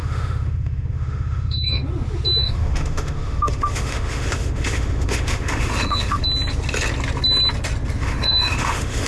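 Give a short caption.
Road train's engine running at idle, heard in the cab as a steady low rumble.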